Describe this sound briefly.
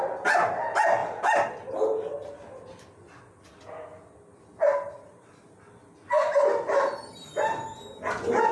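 Shelter dogs barking in runs of sharp barks with short quiet gaps between them.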